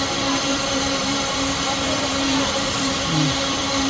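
Steady mechanical whirring with a constant low hum, with a brief faint voice sound a little over three seconds in.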